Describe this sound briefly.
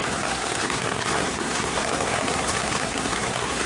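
Steady rain falling, with many small drops ticking on nearby surfaces.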